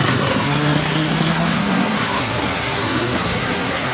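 Road traffic: a motor vehicle's engine running close by with a steady low tone that fades about two seconds in, over a constant traffic hum.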